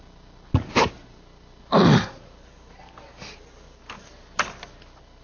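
Two sharp knocks, typical of a microphone being handled, then a loud breath out close to the microphone about two seconds in, over otherwise quiet room sound.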